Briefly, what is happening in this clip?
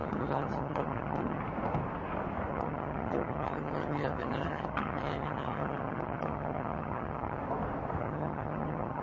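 Earthquake-triggered landslide: rock and earth pouring down a hillside in a continuous deep rumble.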